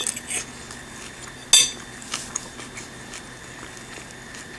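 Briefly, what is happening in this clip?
Close-miked eating: a fork clicking against a plate and chewing of kale, tofu and rice. One sharp click.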